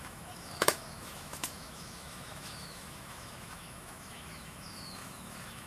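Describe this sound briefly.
Outdoor park ambience: small birds chirping over and over above a steady high insect drone. A few sharp clicks cut in.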